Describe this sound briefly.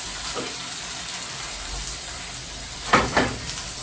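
Pieces of nopal cactus sizzling as they go into hot oil in a frying pan.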